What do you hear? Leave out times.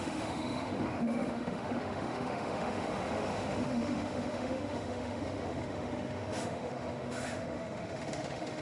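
Class 26 diesel locomotive's Sulzer six-cylinder engine running as the loco moves past close by, the engine note swelling as it passes and easing off as it draws away.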